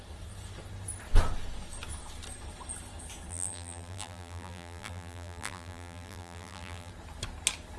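A single sharp knock about one and a half seconds in, the loudest sound, then a few faint, scattered light clicks over a low steady hum: kitchen things being handled.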